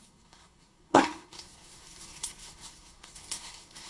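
A small cardboard box being opened by hand, with one sharp snap about a second in, then crinkling and rustling as a motion sensor is pulled out of its white wrapping.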